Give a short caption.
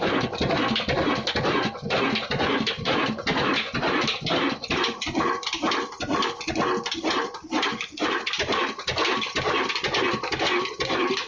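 Old Ruston Hornsby 22 HP diesel oil engine running, a fast, even mechanical knocking from the engine and its spinning flywheel.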